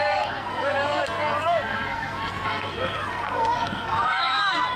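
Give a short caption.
Lacrosse players and sideline spectators shouting and calling out, many voices overlapping with no clear words.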